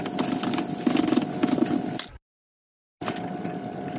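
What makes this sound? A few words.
sandpaper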